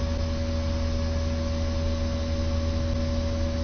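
Steady background hiss with a low hum and a few faint steady tones, the room and microphone noise of a voice-over recording between spoken lines. No other sound.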